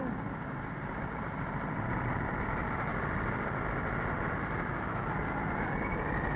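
A car horn sounds briefly with a wavering pitch, then steady street noise of traffic continues.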